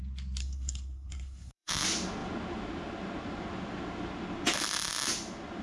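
MIG welder laying two tack welds on sheet steel: a short burst about two seconds in and a longer one of under a second near the end. It is tacking a patch into the shaved door-handle hole of a 1948 Chevrolet's rear door.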